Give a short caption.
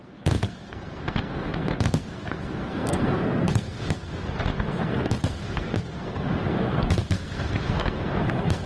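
Aerial fireworks display by La Rosa International Fireworks.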